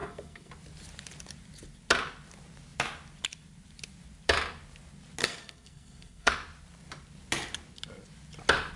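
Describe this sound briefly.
Handling noise: a person moving about and handling small hard objects such as marker pens.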